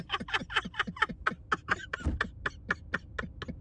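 A man laughing hard in a quick run of short breathy pulses, about six a second, that grow fainter toward the end.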